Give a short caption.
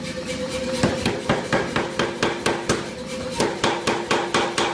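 25 kg Anyang air power hammer forging a red-hot steel bar.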